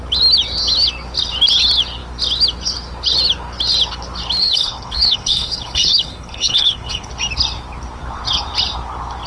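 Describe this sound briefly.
Bald eagle chicks peeping continuously during a feeding.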